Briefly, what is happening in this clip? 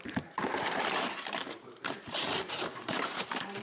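Foil trading-card pack wrappers crinkling and rustling in irregular crackles as they are handled and stacked.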